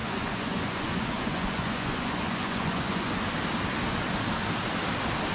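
Steady rush of falling water, a waterfall or stream out of sight, growing slightly louder.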